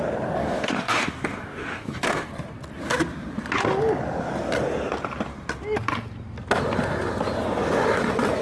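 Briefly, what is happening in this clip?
Skateboard wheels rolling on concrete, broken by many sharp pops and clacks as the board's tail snaps and the board lands on tricks.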